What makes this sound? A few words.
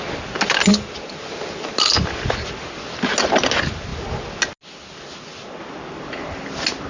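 shotgun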